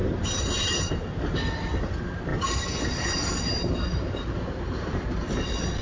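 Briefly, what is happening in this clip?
Amtrak California Zephyr passenger cars rolling past with a steady low rumble of wheels on rail.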